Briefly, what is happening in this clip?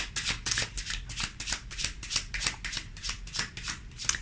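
A deck of cards shuffled by hand.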